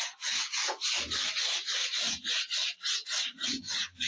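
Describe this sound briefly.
Stiff broom scrubbing and pushing water across a wet concrete floor. About six slow, long strokes come first.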